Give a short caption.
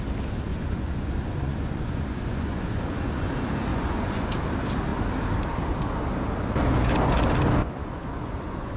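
City street ambience: steady road traffic noise.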